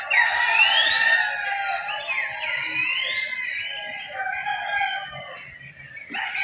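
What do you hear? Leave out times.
Dawn chorus: a rooster crowing several times over many songbirds chirping and calling, with quick rising chirps throughout.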